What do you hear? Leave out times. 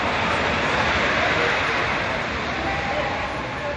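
A wooden roller coaster train rolling along its track nearby.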